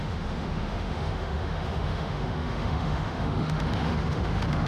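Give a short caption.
Roco H0-scale ICE 2 model train running along the layout track: a steady rolling rumble of wheels on rails with motor hum, growing louder as it approaches.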